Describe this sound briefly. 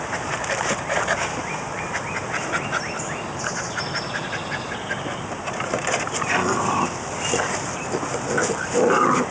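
Two puppies play-wrestling.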